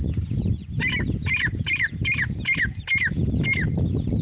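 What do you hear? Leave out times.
Female francolin (teetar) calling.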